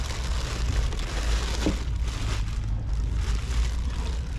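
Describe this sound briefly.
Plastic wrapping crinkling and rustling as it is handled and pulled off a subwoofer, with a few sharp knocks along the way.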